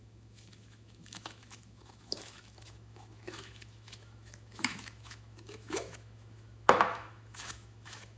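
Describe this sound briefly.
Hands stretching, pulling and folding glossy glitter slime: irregular sticky crackles, pops and tearing sounds, with a few louder snaps.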